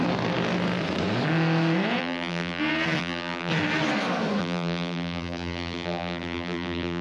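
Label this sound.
race car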